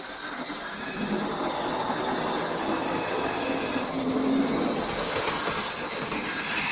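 Model railway train running on the layout track, a steady whirr of motor and wheels that grows louder near the end as the locomotive and coach pass close by.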